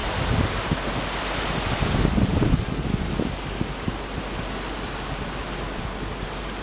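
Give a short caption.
Wind on the microphone.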